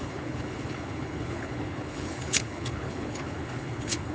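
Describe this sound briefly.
A steady low background hum, with scattered light clicks and crinkles from banknotes and gift-wrap paper being handled.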